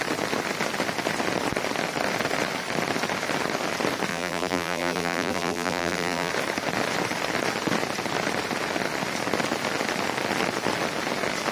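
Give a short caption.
Steady rain falling on apple-tree leaves and wet ground: a dense, even patter of countless small drops.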